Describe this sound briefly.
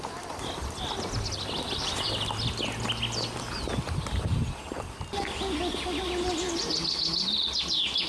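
Songbirds singing: short, high chirping phrases.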